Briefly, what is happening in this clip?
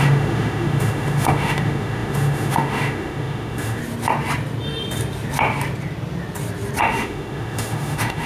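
Kitchen knife slicing a cucumber into thin rounds on a wooden cutting board.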